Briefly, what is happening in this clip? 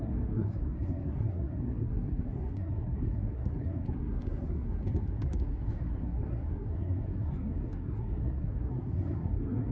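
Car driving along town roads: a steady low rumble of engine and tyre noise.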